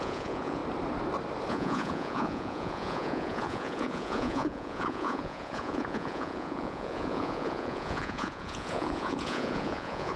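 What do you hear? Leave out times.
Whitewater rushing around an inflatable packraft running a river rapid, with splashes from paddle strokes and water slapping the boat. Wind buffets the microphone at the same time.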